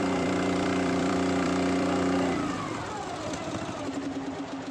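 Motorboat engine running steadily at speed, then throttled back about two and a half seconds in, its pitch falling as it settles to a quieter, lower running sound.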